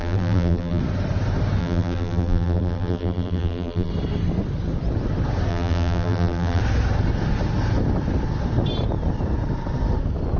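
Steady low rumble of a vehicle's engine and road traffic, with wind on the microphone, heard from a vehicle moving along a road among motorcycles. Faint gliding high tones come in near the end.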